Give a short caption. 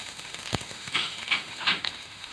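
Crumb-coated banana flower vadas deep-frying in hot oil in a kadai.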